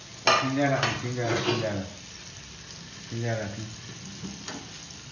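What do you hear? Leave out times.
Paneer cubes sizzling as they shallow-fry in oil in a pan, turned with a slotted spatula.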